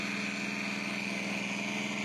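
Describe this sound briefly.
A machine engine running steadily, an even hum that holds without rising or falling.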